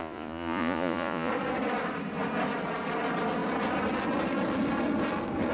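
Saab 37 Viggen's Volvo RM8 afterburning turbofan running loud and steady as the jet flies past low.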